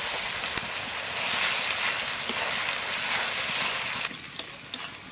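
Ginger paste, onion and garlic sizzling in hot oil in a metal kadai, a steady sizzle. About four seconds in the sizzle drops suddenly, leaving quieter frying with a few knocks of a spatula.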